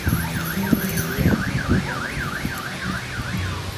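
A siren-like alarm tone warbling up and down about three times a second, dying away near the end, over a low background murmur.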